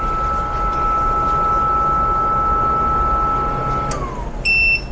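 Appliance motors under load (heat gun and heater) running with a steady whine that winds down in falling pitch about four seconds in, as the ALLPOWERS R1500 power station's inverter shuts off on overload. Then the power station beeps twice near the end as an alarm.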